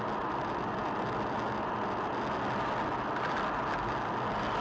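Loud, steady vehicle engine and road noise.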